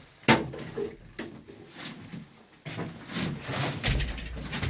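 Footsteps crunching and scuffing on a loose rock-and-gravel cave floor, irregular, starting about three seconds in, after a single sharp knock about half a second in.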